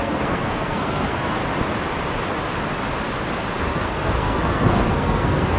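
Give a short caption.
Surf breaking on a sandy beach: a steady rush of waves with wind on the microphone.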